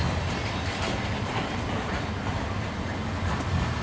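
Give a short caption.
Freight train cars rolling past at speed: a steady rumble of steel wheels on the rails, with scattered clicks and clacks from the wheels passing over the rail joints.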